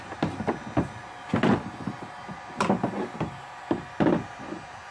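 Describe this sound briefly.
Irregular knocks and clatters of a flattened PVC rib being handled and pressed into a plastic-barrel canoe hull.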